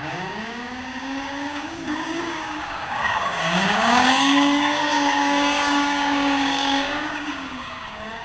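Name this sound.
drift car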